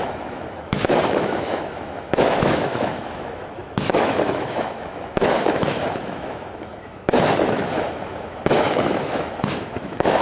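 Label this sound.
firework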